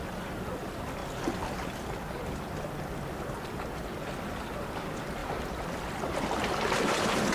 Sc Puerto Gandia Autoriza, Valencia, España - Noche junto al puerto de Gandía zona de Pescadores
Noche en el puerto de Gandía, en una zona donde se suelen poner pescadores, esta noche había unos señores pescando. Donde se ponen los pescadores es una zona rocosa y aunque al ser puerto el movimiento del agua es tranquilo, los pequeños movimientos de agua que chocan en la zona rocosa hace sonar esos gorgoritos de agua y los pequeños choques de olas. Está cerca del paseo marítimo y al ser una zona turística, se puede escuchar un poco de fondo el sonido de la vida del paseo.